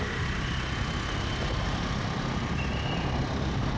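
Steady rumble of road traffic and a two-wheeler's engine while riding along a city street.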